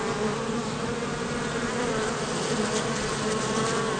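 A crowd of Western honeybees buzzing at the hive entrance as they mob a captured hornet: a steady, many-voiced hum with a clear tone that wavers slightly.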